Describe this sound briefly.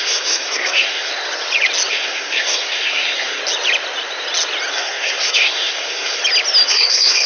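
A flock of budgerigars chattering: a steady stream of short chirps and warbles.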